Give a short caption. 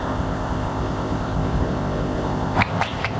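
Diesel lorry tractor units running steadily as they drive past one after another. Several short horn toots sound over the engines.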